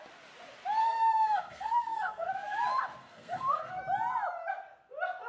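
A ground spinner (chakri) firework spinning on a tiled floor with a hiss, under repeated short, high squeals that rise and fall, each about half a second long and sometimes two overlapping.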